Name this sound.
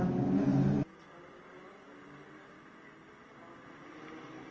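race car engine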